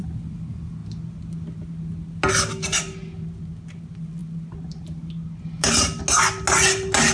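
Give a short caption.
Metal spoon scraping and clanking around the inside of a karahi (a steel wok-shaped pan), gathering the last of the curry sauce. It comes in quick runs of strokes.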